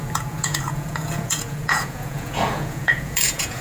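Kitchenware clinking and scraping as paste is scraped out of a small bowl into a plastic bowl of yogurt: a string of sharp, irregular clicks and taps, with a low steady hum underneath.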